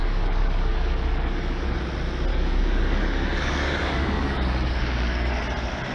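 A car driving past close by: engine and tyre noise that swells about halfway through, over a steady low rumble.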